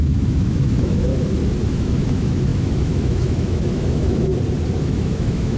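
A loud, steady, deep rumble with no clear pitch, holding without a break, of the kind posted as a mysterious sound in the sky.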